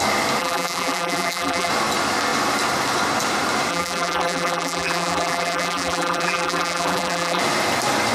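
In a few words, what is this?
line-shaft machinery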